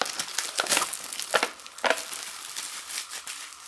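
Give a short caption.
Clear plastic shrink wrap being torn open and peeled off an instant ramen bowl, crinkling and crackling in quick irregular snaps.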